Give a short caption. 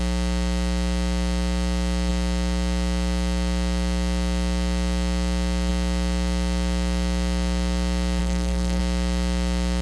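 Loud, steady electrical mains hum.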